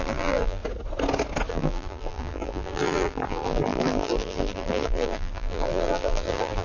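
Packing tape and cardboard being torn open by hand on a shipping box: irregular scratching, ripping and rustling of tape and cardboard.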